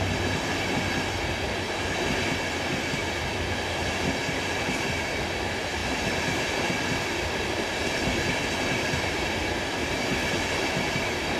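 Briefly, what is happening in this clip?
Class 67 diesel-electric locomotive passing close by.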